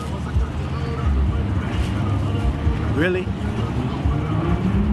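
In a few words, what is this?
car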